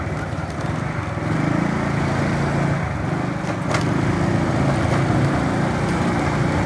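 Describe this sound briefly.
Honda CD-70's small single-cylinder four-stroke engine running as the motorcycle is ridden, its note easing off and picking up again a couple of times.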